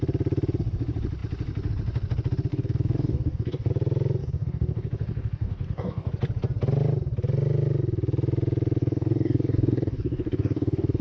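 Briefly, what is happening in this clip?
Quad (ATV) engine running under way, its pitch rising and falling as the throttle is worked.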